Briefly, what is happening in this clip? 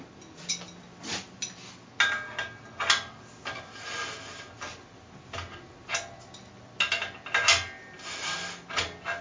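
Bottom-bracket facing tool's cutter shaving the face of a steel bicycle frame's bottom-bracket shell.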